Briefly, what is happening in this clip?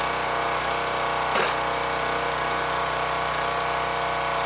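Hydraulic log splitter's engine running steadily.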